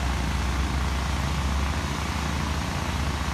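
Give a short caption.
Construction machinery engines running steadily on a quarry floor, a constant low rumble.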